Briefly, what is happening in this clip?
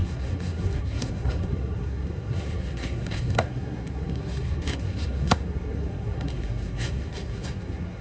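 Kitchen knife slicing through a deep-fried sushi roll's crispy crushed-cracker crust.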